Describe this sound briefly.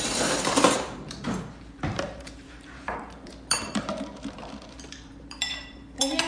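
Metal spoons clinking and scraping against ceramic bowls as two children eat.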